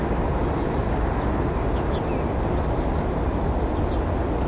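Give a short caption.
Steady low outdoor rumble with a few short, faint bird chirps scattered through it.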